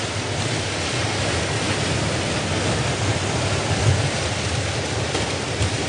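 Sea surf washing and breaking against a rocky shore: a steady rush of waves with a low rumble, swelling slightly a couple of times.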